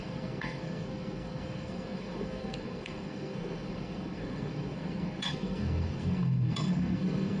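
Metal ladle stirring a drink mixture in a glass bowl, clinking against the glass about five times, with the stirring growing louder in the second half. A faint steady hum runs underneath.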